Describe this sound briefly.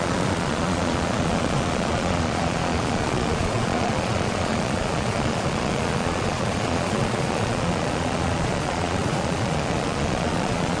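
Water falling down natural freshwater cascades.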